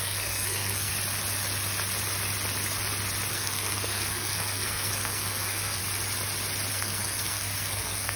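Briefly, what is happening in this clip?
Paella pan sizzling and crackling steadily as the last liquid cooks off and the rice bottom toasts into socarrat, with a steady low hum underneath.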